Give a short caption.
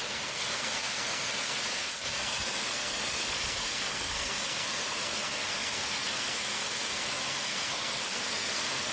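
The Falls of Foyers, a tall narrow waterfall, rushing steadily as an even hiss of falling water.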